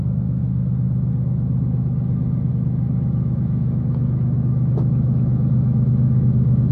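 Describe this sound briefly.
Norfolk Southern freight train's diesel locomotives approaching and passing, their engine drone growing louder.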